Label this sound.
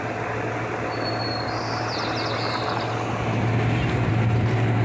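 engine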